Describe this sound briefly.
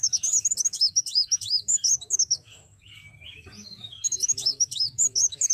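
A kolibri wulung sunbird singing.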